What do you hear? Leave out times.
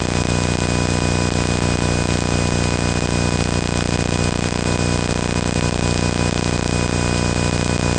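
Steady electrical hum under a constant hiss.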